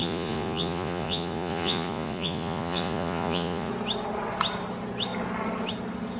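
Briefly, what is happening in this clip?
Noisy miner fledglings calling.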